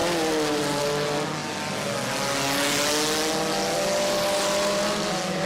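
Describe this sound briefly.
Several small-car engines revving hard at once, their pitch repeatedly rising and falling as the mini demolition-derby cars accelerate, back up and spin on the dirt.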